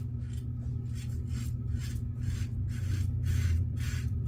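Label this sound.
safety razor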